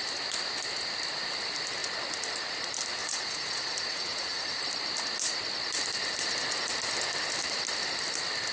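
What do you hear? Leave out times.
Steady outdoor chorus of singing insects: a fast, high pulsing over two steady high tones. Sharp clicks come now and then.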